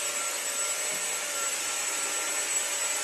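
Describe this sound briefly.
Eureka Forbes Euroclean Mop n Vac upright wet-and-dry vacuum switching on and running.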